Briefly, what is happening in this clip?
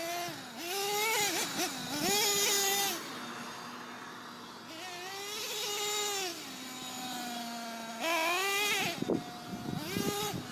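Small two-stroke engine of a fuel-powered RC car being driven hard, revving up and down again and again, with short stretches of steady idle between the bursts.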